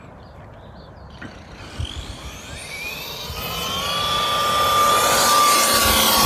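A 6x6 RC truck's electric motor and gears whine at full throttle. The whine rises in pitch as the truck speeds up, then holds steady and grows louder as it approaches, loudest as it passes close near the end.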